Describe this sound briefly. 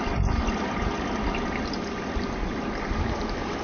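Steady trickle and rush of water from an aquarium tank's filter or water flow.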